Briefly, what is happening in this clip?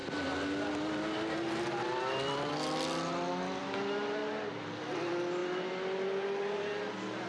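Turbocharged Porsche 962 flat-six racing engine of a March 85G Group C prototype accelerating hard through the gears, its pitch climbing and dropping back at each upshift, several times.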